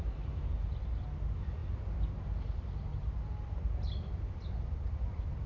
In the square, in front of the temple, Birds singing, Small village
Zoom H2n MS +XY